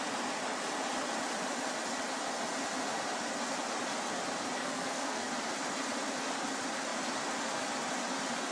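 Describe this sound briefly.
Steady, loud machinery noise of a puffed corn snack processing line running, an even hiss with no distinct rhythm.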